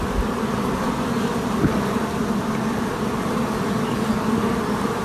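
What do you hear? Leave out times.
Honey bees buzzing steadily at a busy hive entrance, many foragers flying in and out. The heavy traffic is, in the beekeeper's reading, a sign that there's probably still a nectar flow.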